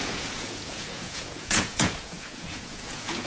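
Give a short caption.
A panelled door being pushed shut.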